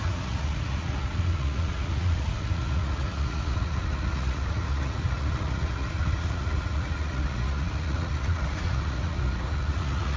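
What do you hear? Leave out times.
Steady low rumble of a vehicle's engine and tyres heard from inside the cab while driving on a rain-soaked highway, with a hiss of wet road spray over it.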